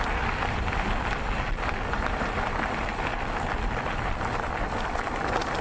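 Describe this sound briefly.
Mountain bike riding over a gravel track: a steady rush of tyre noise with frequent small clicks and rattles.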